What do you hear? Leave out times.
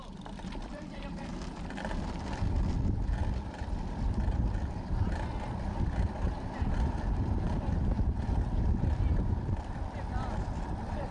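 Wind noise on the microphone of a camera moving down the runway.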